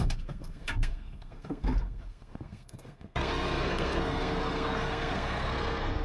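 Scattered knocks and clicks inside a JCB wheel loader's cab over a low engine rumble. About three and a half seconds in, the sound switches abruptly to a Fendt tractor running steadily, heard from inside its cab, with a steady hum.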